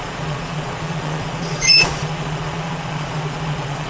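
A steady low hum, with one short, sharp, high-pitched beep-like click about two seconds in.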